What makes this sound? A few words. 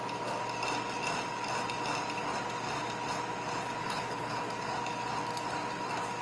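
machine tool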